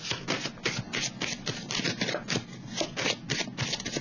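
Tarot cards being shuffled by hand: a run of crisp card slaps and flicks, several a second.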